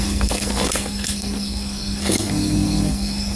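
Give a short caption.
Clamp multimeter's continuity buzzer beeping as the probes touch the blender's thermal relay terminals. Two short beeps come first.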